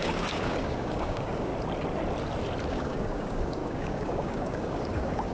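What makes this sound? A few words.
river water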